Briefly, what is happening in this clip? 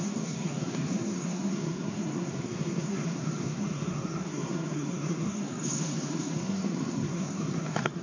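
Automatic car wash machinery running with a steady motor hum.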